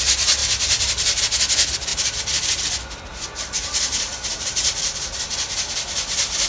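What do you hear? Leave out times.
Salt shaken from a plastic shaker canister over a tray of chicken.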